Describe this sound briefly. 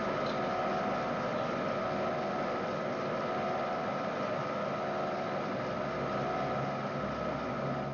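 Philips DP70 film projector running.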